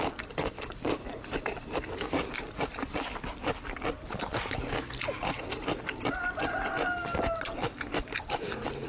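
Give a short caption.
Close-up eating sounds from someone eating spicy beef-soup (yukgaejang) cup ramen.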